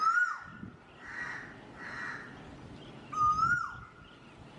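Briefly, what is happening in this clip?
Peacock calling.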